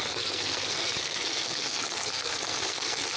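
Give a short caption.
Freshly added raw chicken feet deep-frying in a wok of hot oil: a steady, dense sizzle with fine crackling.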